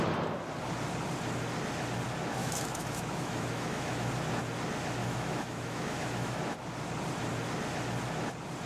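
Steady loud workshop machinery noise with a low hum, starting abruptly just after the start, from license-plate-making equipment. A brief high hiss comes about two and a half seconds in.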